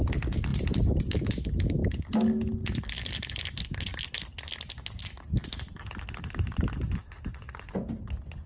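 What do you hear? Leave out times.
Aerosol spray paint can hissing in short bursts.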